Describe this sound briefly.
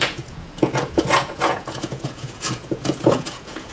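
Irregular clicks, taps and light scraping from handling a rigid mother-mold shell while cutting a silicone mold jacket with an X-Acto knife.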